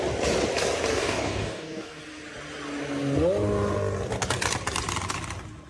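McLaren 765LT's twin-turbo V8 running at speed, revving up with a quick rise in pitch about three and a half seconds in, followed by a short run of sharp crackles. The sound then fades as the car pulls away.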